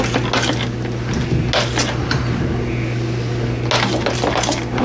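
Hand spray bottle trigger clicking as it spritzes a light mist of hydrogen peroxide over a tray of hatching eggs, in three quick bursts of three or four pumps each, over a low steady hum.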